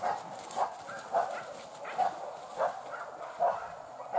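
Hunting dogs barking on a wild boar chase: a quick, uneven string of about seven short barks.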